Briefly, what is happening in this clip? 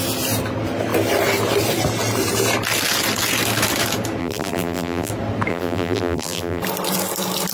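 Cardboard and plastic packaging of a graphics card box being handled and opened: rustling, rubbing and tearing, with a few sharp clicks.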